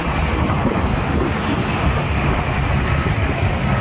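Diesel engines of heavy demolition equipment running with a steady drone.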